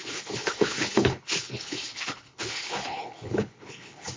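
Cardboard box and packaging rustling and scraping, with irregular knocks and crinkles, as a car stereo head unit is slid out of its box.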